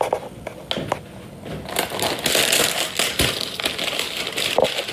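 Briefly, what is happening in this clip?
Handling noise close to the microphone: irregular clicks, knocks and rustling as the camera and papers are moved about.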